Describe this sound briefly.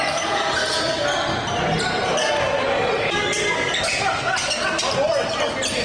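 Basketballs bouncing on a hardwood gym floor during a game, a series of sharp knocks, under a steady hubbub of indistinct voices in a large gym.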